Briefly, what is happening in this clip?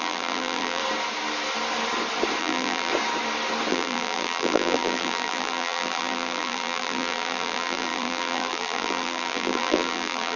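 Ceiling fan running with a steady hum and hiss, with scattered light knocks and taps.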